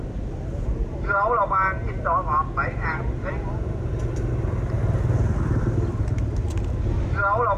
Speech > Solo speech
Dứa Hấu Long An Chính Đỏ Ngọt 7 Ngàn 1 Ký
Man sell water melon. Record use iPhone 7 Plus smart phone. 2024.11.28 07:33
business, sell, man, viet, fruit, voice, male